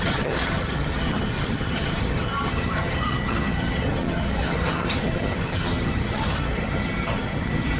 八德郵局, Bade Dist., Taoyuan City - at Post Office
at Post Office
Binaural recordings, Sony PCM D100+ Soundman OKM II
Bade District, 建國路20號, 5 March 2018